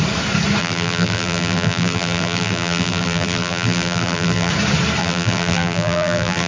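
Water running steadily from a faucet into a bathtub.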